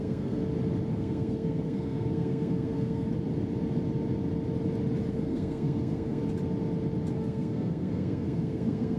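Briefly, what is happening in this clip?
Cabin noise inside an Airbus A320-232 airliner on its approach: a steady rush of airflow with the hum of its IAE V2500 turbofan engines, whose tone rises slowly and slightly in pitch.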